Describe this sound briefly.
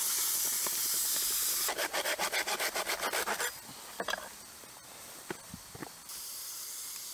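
Hot stone dropped into water in a birch-bark container.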